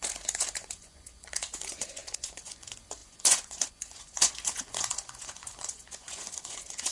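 Foil Pokémon booster pack wrapper crinkling in irregular bursts as it is handled and opened, loudest a little before halfway.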